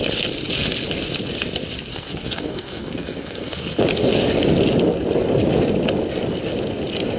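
Mountain bike being ridden over rough bush ground: tyres crunching over dirt, grass and sticks, with frequent clicks and rattles from the bike. About three and a half seconds in, a louder steady rushing noise sets in.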